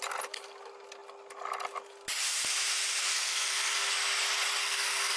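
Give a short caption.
Hand-tool work on water heater plumbing fittings: clicks, knocks and clatter of a wrench and metal fittings.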